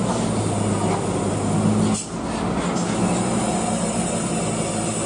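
Diesel engine of a heavy Hino truck running, a steady low drone, with a brief drop about two seconds in and another near the end.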